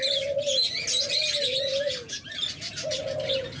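Doves cooing three times, each coo long and low, over the constant high chirping of caged budgerigars.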